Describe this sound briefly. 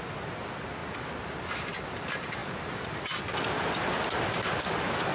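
Thin steel plates of a flat-pack fire pit clinking together as they are handled and set out, about five sharp metallic clinks.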